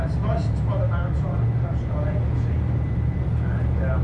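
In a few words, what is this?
boat engine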